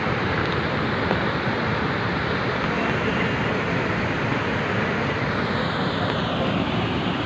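Steady rushing of a waterfall and river: an even, unbroken roar of water that dims slightly near the end.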